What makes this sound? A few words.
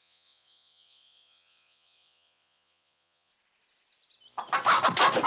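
chicken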